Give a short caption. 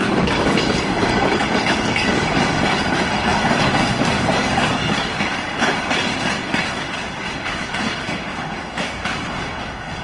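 Log-loaded freight wagons of a departing train rolling past at low speed.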